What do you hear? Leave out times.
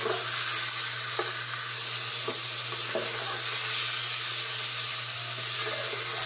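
Pork pieces sizzling as they are browned in a large metal pot, with a metal spoon scraping and clinking against the pot at scattered moments as the meat is stirred.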